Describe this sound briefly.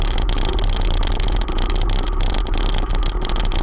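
Continuous loud rumble of a mountain bike riding over a gravel track, heard through a handlebar-mounted camera: wind buffeting the microphone, mixed with tyres on loose stones and the rattle of the bars.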